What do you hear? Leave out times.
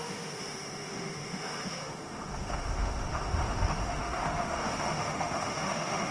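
FPV racing quad's 2205 2600KV brushless motors whirring in flight, the pitch wavering up and down with throttle.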